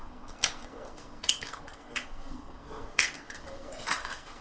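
An egg tapped on the rim of a stainless steel mixing bowl and cracked open, with the shell handled: a string of sharp clicks and taps, roughly one a second.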